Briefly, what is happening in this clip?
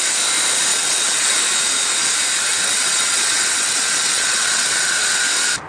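Ryobi 18-volt cordless saw cutting through a thick wooden stair tread, heard as a steady hiss.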